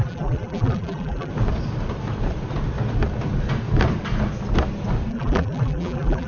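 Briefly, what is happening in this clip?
Exercise machine in use.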